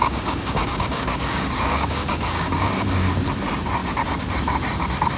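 Soft charcoal pencil scratching across drawing paper in quick, repeated strokes.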